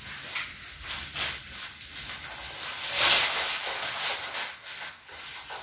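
Soft rustling of a black cloth rod bag being folded and rolled up in the hands, with one louder rustle about three seconds in.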